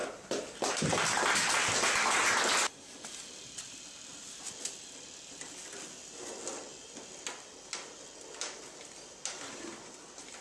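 A short burst of applause, many hands clapping for about two seconds, that cuts off abruptly. It is followed by scattered light clicks and knocks over a quiet room.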